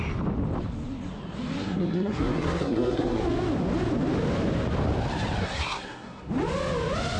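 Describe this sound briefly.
Five-inch FPV quadcopter's motors whining, the pitch rising and falling with the throttle.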